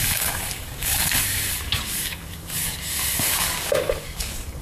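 Scattered small clicks and soft rustling from objects being handled, with three sharper clicks, the loudest about four seconds in.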